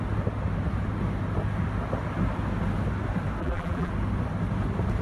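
Loud wind noise on the microphone in a 1992 Corvette C4 convertible driven top-down at highway speed: a steady low rumble and buffeting, with road and tyre noise underneath.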